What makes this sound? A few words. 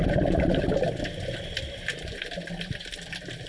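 scuba bubbles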